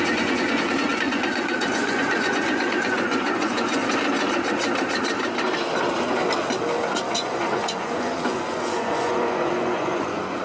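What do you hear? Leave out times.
The engine of a tracked drain-laying machine runs steadily.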